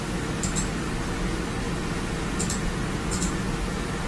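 Three faint computer mouse clicks, each a quick double tick of press and release, about a second in and twice close together near the end, over near-silent room tone.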